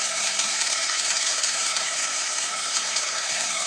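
Handi Quilter HQ-18 Avante longarm quilting machine stitching steadily under Pro-Stitcher computer control, the needle running at a rapid, even rate.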